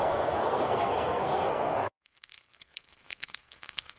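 Outdoor camcorder ambience: a steady rushing noise with faint high chirps, which cuts off suddenly about two seconds in. Sparse crackling clicks, like record static, follow.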